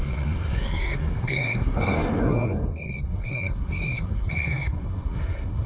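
Paragliding variometer beeping, about two beeps a second, with a few rising chirps first: the climb tone that signals the glider is going up in lift. Steady wind rushing over the microphone underneath.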